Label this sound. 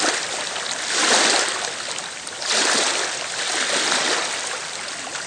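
waves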